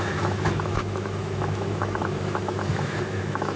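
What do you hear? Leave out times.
Scattered light clicks and knocks from footsteps and from handling a handheld camera in an empty room, over a steady low hum.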